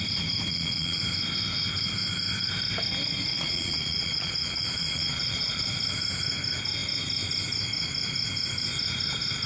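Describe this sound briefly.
Crickets chirping in a fast, continuous trill.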